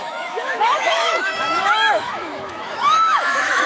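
Crowd of spectators and children shouting and cheering at a youth football match, many high voices overlapping, with a louder burst of cheering about three seconds in.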